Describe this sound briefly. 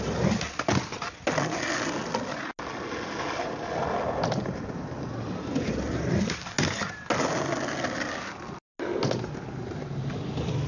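Skateboard wheels rolling over concrete.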